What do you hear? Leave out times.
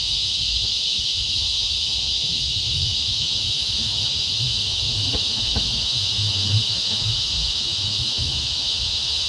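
Steady high-pitched drone of an insect chorus, with a faint low rumble underneath.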